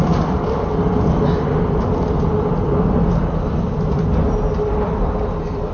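Underground train of the Nuremberg U3 line running between stations, heard from inside the car: a steady low rumble with a faint, even whine.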